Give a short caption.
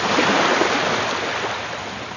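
Ocean surf: waves breaking and washing in.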